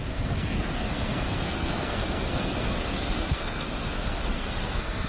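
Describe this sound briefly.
Surf breaking on a beach under heavy wind buffeting on the microphone: a dense, loud rush of noise with a rumbling, fluttering low end.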